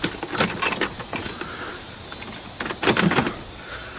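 Light clicks and knocks of trolling motor parts and wiring being handled during disassembly: several in the first second and a half, then a short cluster about three seconds in.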